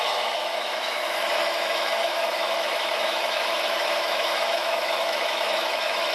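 Radio-controlled wheel loader (scale Volvo L250G) running as it holds and positions a truck chassis on its forks: a steady mechanical whir from its motors, with no pauses.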